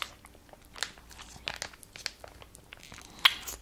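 Soft mouth sounds and small crinkles of a plastic fruit-purée squeeze pouch being sucked and squeezed, with scattered faint clicks and one sharper click about three and a half seconds in.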